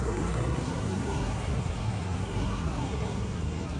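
Road traffic noise from slow, crowded traffic of scooters, motorcycles and cars: a steady mix of small engines running.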